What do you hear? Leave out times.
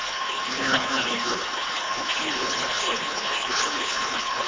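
Steady hiss with a constant thin high whine: the recording's own noise floor.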